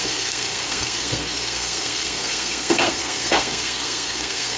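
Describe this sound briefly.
Chicken and peppers sizzling steadily in a skillet on a gas stove.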